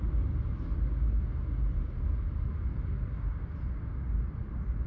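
Steady outdoor background rumble and hiss, with no distinct event standing out.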